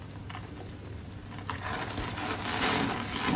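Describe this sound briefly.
Soaked, mushy soap squeezed and squished by fingers: a dense, wet crackling and crinkling.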